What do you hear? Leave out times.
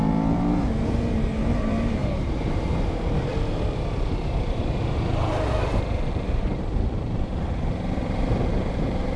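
Kawasaki Ninja 650's parallel-twin engine running under way, with steady road noise.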